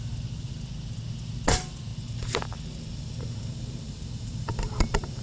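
FX Royale 500 .25 regulated PCP air rifle firing once: a sharp report about one and a half seconds in, followed under a second later by a louder sharp ring as the pellet strikes the disc target. Near the end come a few quieter metallic clicks as the side lever is cycled to load the next pellet.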